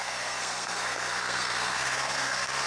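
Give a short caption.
Land Rover Discovery driving slowly past on a wet, stony track.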